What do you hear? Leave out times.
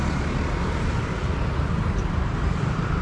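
Busy street traffic: motor vehicles running and passing close by over a steady low engine noise, with a few passing engines rising and falling in pitch.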